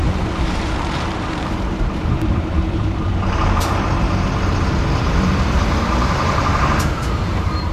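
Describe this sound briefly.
City buses running and driving by on a wet road, their diesel engines rumbling.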